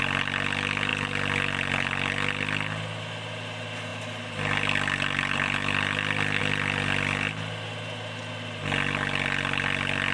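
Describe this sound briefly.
Mahindra 275 DI tractor's three-cylinder diesel engine straining under load as it tries to haul a loaded trolley up a muddy slope.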